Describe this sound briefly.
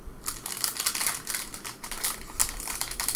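Close-up crinkling and rustling of thin plastic wrapping as a trading card is handled and unwrapped, in irregular crackly spells through the latter two thirds.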